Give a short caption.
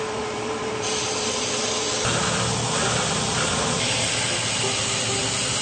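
Belt grinder running with a steel kitchen-knife blade pressed against the abrasive belt: a dense grinding hiss over a steady motor hum.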